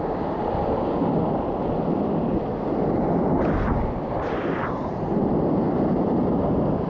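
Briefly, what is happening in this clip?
Whitewater rapids rushing and crashing around a kayak as it runs them, a steady loud roar of churning water close to the microphone.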